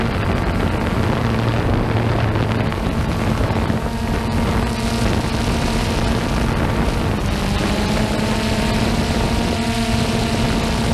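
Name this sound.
drone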